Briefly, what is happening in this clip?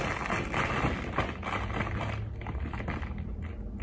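A chunk of cornstarch being bitten and crunched close to the microphone.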